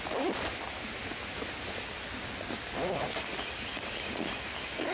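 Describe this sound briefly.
Hands handling a nylon sling pack, with fabric rustling over a steady hiss. A few short handling sounds come through.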